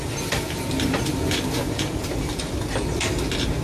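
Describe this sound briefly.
Scattered light clicks and ticks at an irregular pace, from plastic resin containers being handled, over a steady low rumble.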